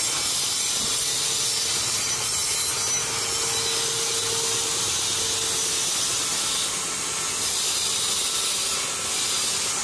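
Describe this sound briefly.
A steady, rough hiss.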